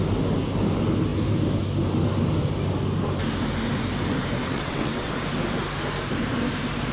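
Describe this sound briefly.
Self-service car-wash pressure washer spraying a jet of water onto a motorcycle: a steady, loud hiss of spray over a low pump hum, its tone changing abruptly a few times.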